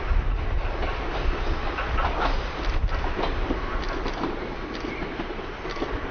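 Ichibata Electric Railway electric train running along the track, its wheels clicking over rail joints several times.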